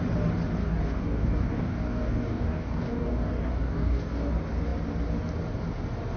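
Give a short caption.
Steady low hum of a diesel railcar's engine, heard from inside the passenger car, with a few faint level tones over it.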